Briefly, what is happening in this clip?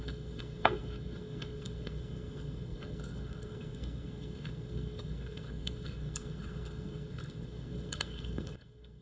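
Plates and cutlery clinking and scraping in a meal being served and eaten, with a few sharp clinks standing out.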